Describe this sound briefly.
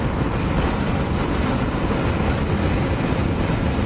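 Audi S4 being driven hard on a race track, heard from inside the cabin: the engine runs under load with steady road and wind noise.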